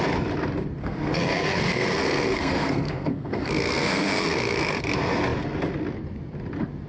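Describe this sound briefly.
Brother knitting machine's lace carriage being pushed across the needle bed.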